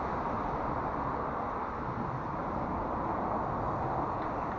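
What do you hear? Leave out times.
Road traffic on the bridge overhead.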